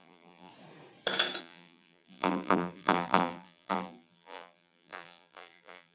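Wooden spatula and spoon knocking and scraping against a frying pan as chopped onion and garlic are stirred into the oil. A clatter about a second in, a run of sharp knocks, the loudest part, a couple of seconds later, then lighter taps about three a second.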